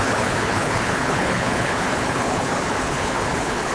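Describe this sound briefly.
Montreal Metro rubber-tyred subway train running past at a station platform: a steady rushing of wheels and motors.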